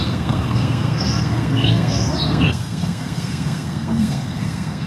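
Birds chirping: short high notes that step up and down in pitch, repeated several times over a steady low background rumble. The chirping stops about three seconds in, leaving only the quieter rumble.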